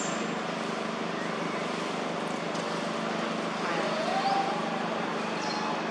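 Steady outdoor background noise with a low hum under it and a few faint high chirps; about four seconds in, one short call rises and falls in pitch.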